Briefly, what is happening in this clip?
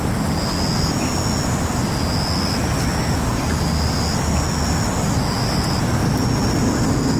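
Insects chirping outdoors.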